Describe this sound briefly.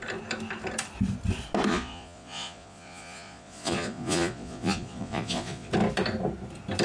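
Adjustable spanner working the nuts of an old stopcock on its pipework: irregular metallic clicks, taps and scrapes as the nuts are slackened and the valve is twisted round, with a couple of sharper knocks.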